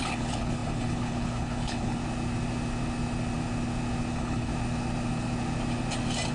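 A few light metal clinks from a lid lifter turning the coal-covered lid of a cast-iron Dutch oven: a cluster at the start, one about two seconds in, and a cluster near the end, over a steady low hum.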